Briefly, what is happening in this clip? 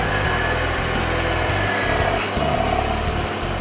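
Case IH STX330 four-wheel-drive tractor's diesel engine running steadily as the tractor drives slowly past.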